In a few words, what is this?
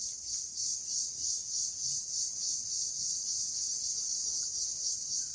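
insects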